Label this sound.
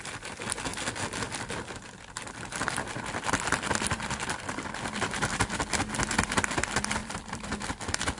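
plastic bag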